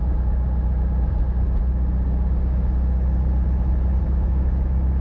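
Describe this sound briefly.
1954 VW Beetle's 36 hp air-cooled flat-four engine running steadily while the car drives at an even pace, a constant low drone with road noise.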